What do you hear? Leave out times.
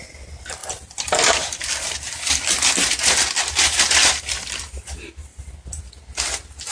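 Irregular rustling, scraping and tearing noises as a black-throated monitor lizard grabs and tugs at a chicken leg, its claws scrabbling on wooden enclosure boards.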